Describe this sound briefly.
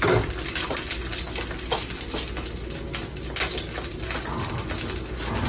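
Fish balls and grilled fish pieces sizzling steadily as they fry in a frying pan, with a few sharp clicks as a metal utensil turns them against the pan.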